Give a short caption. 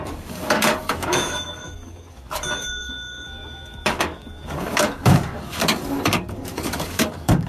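Irregular knocks and clicks of hard plastic being handled close to the microphone, over a low steady hum.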